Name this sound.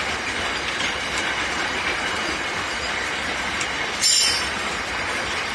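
train wagons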